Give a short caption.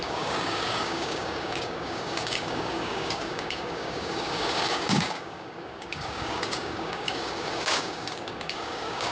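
Remote-control toy car's small electric motor whirring and its plastic wheels rattling over a tile floor, with several sharp plastic knocks as it bumps into other toy cars.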